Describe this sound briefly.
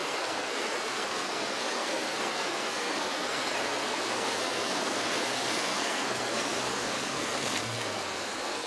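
Fast-flowing muddy floodwater rushing through a street: a steady, continuous rush of water.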